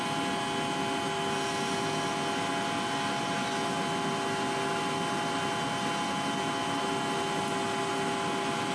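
Steady hum in a stationary train's driver's cab: several constant tones over a low, even noise, with no change in pitch or level.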